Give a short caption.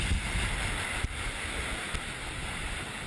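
Wind noise buffeting a skier's GoPro at downhill racing speed, a heavy steady rumble with the hiss of skis on snow above it. The rumble drops out briefly several times.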